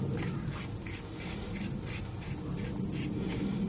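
An Air Arms S410 carbine's air cylinder being turned by hand onto its threads, with soft, faint scraping strokes about three times a second as the hands grip and twist the tube.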